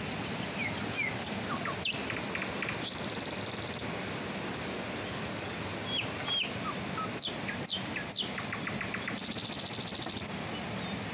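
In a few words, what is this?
stream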